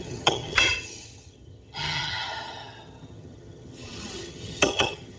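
A pair of sharp clinks of a utensil against a glass baking dish, a person's breathy sigh about two seconds in, and two more clinks near the end.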